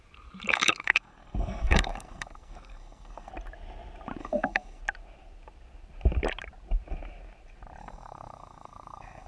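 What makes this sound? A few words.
water splashing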